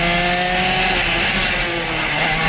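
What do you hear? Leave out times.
Shifter kart's two-stroke engine heard onboard at racing speed.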